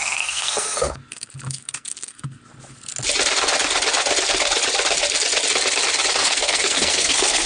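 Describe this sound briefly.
Plastic sports drink bottles being prepared.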